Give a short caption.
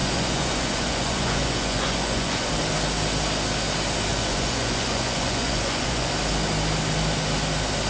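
Steam hissing steadily from a steam-heated old-comb wax press, with a low steady hum underneath.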